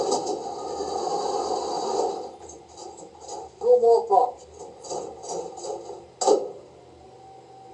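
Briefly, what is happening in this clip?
Clark TK50E sound board in a Heng Long RC Pershing tank playing its effects through the tank's small speaker.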